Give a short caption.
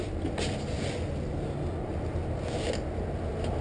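Camera handling noise: faint rustles and a few light clicks and scrapes over a steady low rumble.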